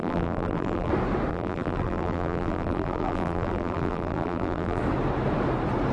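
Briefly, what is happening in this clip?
Steady cabin noise inside a Boeing 787 airliner: an even, loud rush of air with a low rumble underneath.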